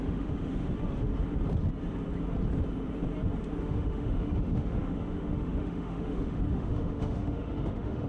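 Wind buffeting the microphone on the open deck of a ship under way, over a steady low drone.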